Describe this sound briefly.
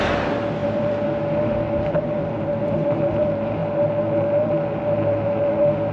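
Riding noise from an electric-assist bicycle moving along a street: a steady mid-pitched whine under road and wind noise.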